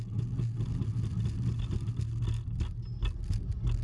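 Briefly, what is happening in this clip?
Roller coaster train on a hybrid wood-and-steel track rolling along its course, a steady low rumble that holds all the way through.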